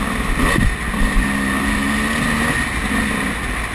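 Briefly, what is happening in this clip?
Dirt bike engine running under the rider, its revs rising and falling, with a low wind rumble on the camera.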